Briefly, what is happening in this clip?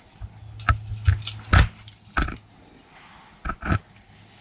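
Scattered metallic clinks, taps and rattles of a wrench and small bolts and brackets being handled and fitted at a truck's transmission pan, in short irregular clusters.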